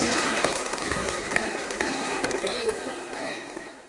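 Church congregation clapping and calling out in response to the preacher, fading away near the end.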